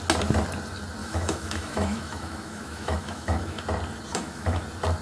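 Plastic slotted spatula stirring mini sago pearls in a pot of boiling water, knocking and clicking irregularly against the pot, a few taps a second.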